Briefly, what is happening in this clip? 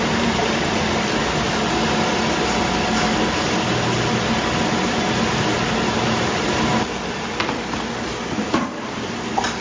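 Soy milk pouring in a steady stream from a metal spout into a large aluminium pot, over a steady machine hum.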